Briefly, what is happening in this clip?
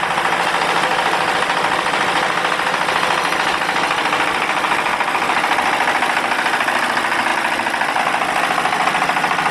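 Small single-cylinder diesel engine running steadily with a knocking beat, driving a mini round baler and its bale wrapper, whose machinery runs along with it.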